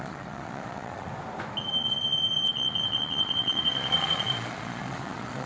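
RF 8.2 MHz EAS anti-theft gate alarm going off about one and a half seconds in: a high steady beep that breaks into rapid beeping for about three seconds, then fades out. The antenna pedestal is detecting a security tag on a garment carried through the gate.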